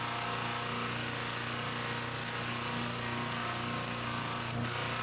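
Flap sander spinning on a bench motor with a carved wooden head pressed against it: a steady motor hum under an even sanding hiss of wood on abrasive, easing briefly near the end. It is sanding burn residue off the carving's ridges.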